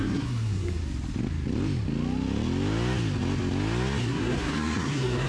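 Trail motorcycle engine revved hard over and over, its pitch rising and falling, as the rider tries to drive the bike out of sticky clay mud it has sunk into.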